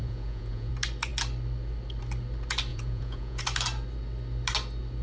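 Computer keyboard keys clicking as short DOS commands are typed: scattered single keystrokes in small groups, with a quick run of several about three and a half seconds in and a last one near the end.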